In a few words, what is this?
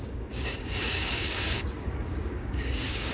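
spray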